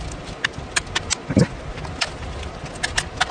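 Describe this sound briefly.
Sharp, irregular plastic clicks and snaps as a metal pry tool works around the seam of a Seagate external hard drive's plastic enclosure, releasing its snap-fit clips.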